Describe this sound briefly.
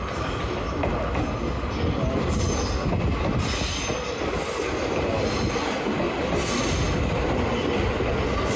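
JNR 211 series 3000 electric multiple unit, six cars, rolling slowly into a station platform. Its wheels squeal on the curving track and knock over rail joints now and then, under a steady rumble of running gear.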